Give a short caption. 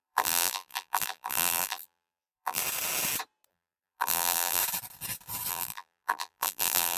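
MIG welder arc crackling on stainless steel in a string of short, abruptly starting and stopping bursts of tack welds and brief runs.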